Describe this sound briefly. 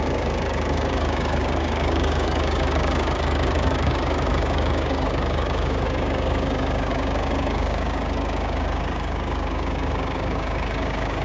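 Case International 685 tractor engine running steadily.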